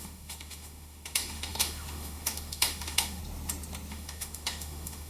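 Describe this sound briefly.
Irregular light metallic clicks and ticks as a gearbox-to-engine mounting bolt is wound into its thread by hand, with a steady low hum beneath.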